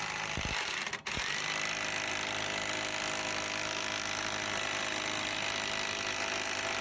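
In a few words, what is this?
impact wrench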